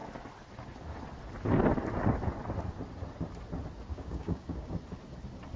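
Thunderstorm: rain falling steadily, with a loud peal of thunder about two seconds in and lesser rumbles after it, cutting off suddenly just before the end.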